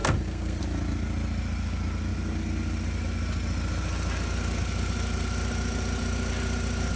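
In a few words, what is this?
car engine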